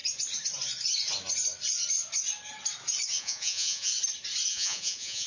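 Many caged small parrots chirping and chattering at once, a dense, steady high-pitched twittering.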